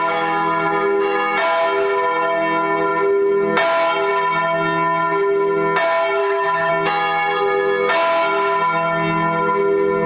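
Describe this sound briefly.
Full peal of four swinging bronze church bells (e', gis', h' and cis'), recorded up in the bell chamber.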